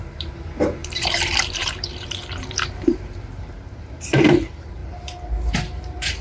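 Engine coolant bubbling and gurgling in a funnel on the radiator filler neck as trapped air escapes from the cooling system, with scattered drips and pops and one louder sharp knock about four seconds in.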